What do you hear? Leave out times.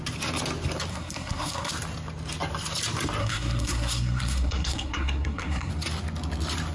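Puppies' paws and claws scrabbling and clicking on a hard plastic kiddie pool and a blanket as mini goldendoodle puppies move about, over a low rumble.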